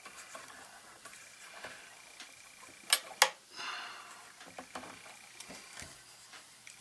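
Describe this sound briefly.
Scattered clicks, clinks and knocks of metal air-rifle parts and hand tools being handled on a wooden bench.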